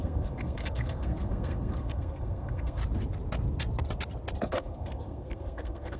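Work boots stepping and shifting on loose soil and cement-block steps: irregular scuffs and knocks, the loudest a sharp knock about four and a half seconds in, over a steady low rumble.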